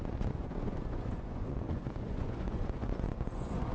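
Wind buffeting the microphone of a moving motorcycle, with the engine and road noise running steadily underneath.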